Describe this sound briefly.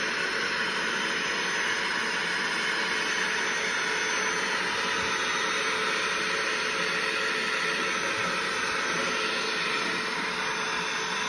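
Cordless handheld vacuum with a hose running steadily, sucking up drywall dust and bits along the floor: a rush of air under a steady high whine.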